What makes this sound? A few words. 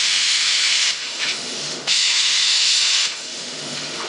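plasma cutter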